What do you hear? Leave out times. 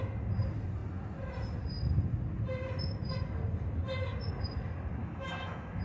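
Freight cars rolling slowly past during switching: a steady low rumble of wheels on rail.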